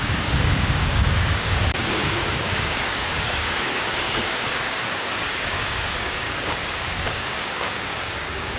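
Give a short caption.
Steady outdoor hiss.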